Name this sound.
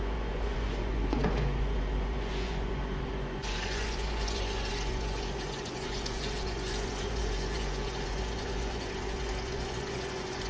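boiling pot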